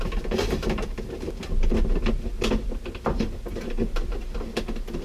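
Scattered light clicks, knocks and rustling from hands working wires through a drilled hole in a Honda Civic EF's plastic dashboard.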